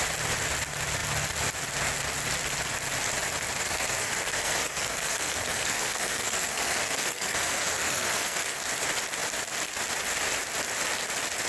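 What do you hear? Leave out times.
Heavy rain falling on wet pavement and asphalt: a steady, dense hiss of drops splashing on the flooded surface.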